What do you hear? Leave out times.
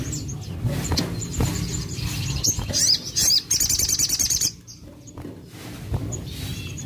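Sogon (brown-throated sunbird) singing: high, quick chirps and rapid buzzy trills in repeated bursts.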